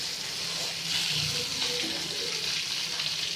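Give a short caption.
Masala-coated fish steaks shallow-frying in oil on a dosa griddle, a steady sizzle. A metal spatula scrapes and turns the pieces now and then, with a few sharp clicks.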